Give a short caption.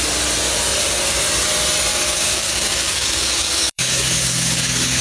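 Kärcher pressure washer blasting a jet of water onto teak wood to clean it.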